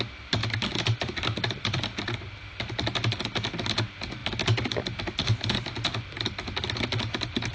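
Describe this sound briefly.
Razer Ornata Chroma mecha-membrane keyboard being typed on quickly: a dense, continuous patter of keystrokes, broken by a few short pauses.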